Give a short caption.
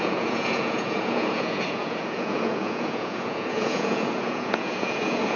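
Norfolk Southern intermodal freight train's cars rolling past: a steady rumble of steel wheels on rail, with scattered sharp clanks.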